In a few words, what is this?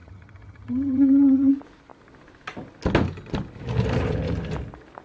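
cabinet door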